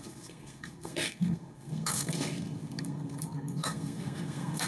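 Metal spoon stirring dry puffed rice mixture in a metal pot, with scattered sharp clinks of the spoon against the pot, the loudest near the end, over a faint low steady hum.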